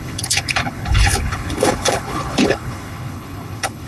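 Irregular light clicks and taps inside a moving car as a phone charging cable is handled and plugged in, with one louder knock about two seconds in, over a low road rumble.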